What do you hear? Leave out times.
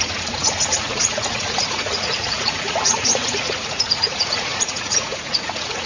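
Shallow rocky stream running over stones in a steady rush of water. Short, quick high chirps of small birds come in runs several times over it.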